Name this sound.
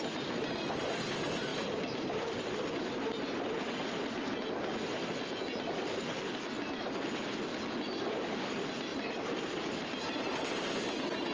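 freight train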